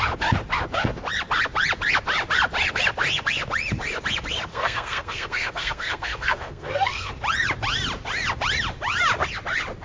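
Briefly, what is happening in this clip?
Foam applicator pad scrubbing black-top dye gel into a porous convertible soft top.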